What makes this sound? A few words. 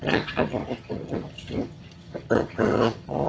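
dog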